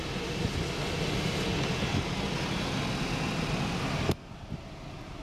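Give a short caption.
Honda Acty HA4 kei truck's small three-cylinder engine and road noise heard from inside the cab while driving.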